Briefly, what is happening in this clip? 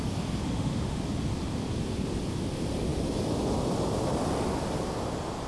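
Ocean surf breaking and washing up a sandy beach.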